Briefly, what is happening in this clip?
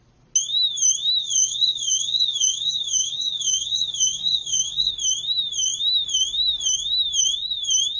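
Tuya water leak sensor's built-in 80 dB siren sounding, a high warbling alarm whose pitch sweeps rapidly up and down, set off by water reaching its sensing contacts.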